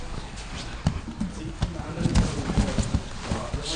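Grapplers rolling on training mats: irregular thuds, knocks and scuffs of bodies and hands hitting the mat, thickest in the middle, with voices in the background.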